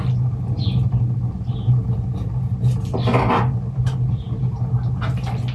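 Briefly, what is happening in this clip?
A knife cutting up a raw whole chicken on a wooden board: scattered knocks of the blade on the board and wet handling of the meat.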